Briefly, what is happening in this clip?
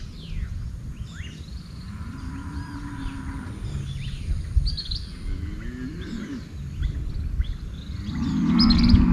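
Cattle mooing.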